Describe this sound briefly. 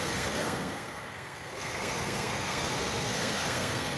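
Rough Black Sea surf left by a storm, breaking and washing up a pebble beach, with wind.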